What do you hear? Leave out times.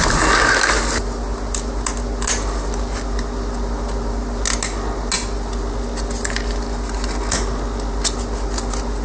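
Scattered sharp clicks and light rustles as the barbs are stripped by hand from a feather shaft to make a quill.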